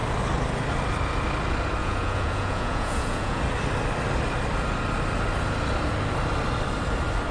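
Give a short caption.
Honda CG 150 Fan's single-cylinder four-stroke engine running while riding in traffic, under steady wind rush on the microphone.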